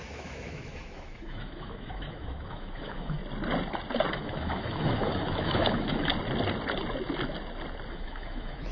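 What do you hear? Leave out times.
Shallow lake water lapping and washing over pebbles at the shoreline, in surges that swell and fall back.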